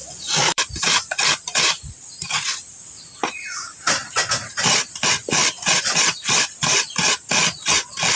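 Coconut half-shell scraped against the serrated metal blade of a bench coconut grater (kudkuran), a rasping stroke repeated about three times a second, steadier from about three and a half seconds in.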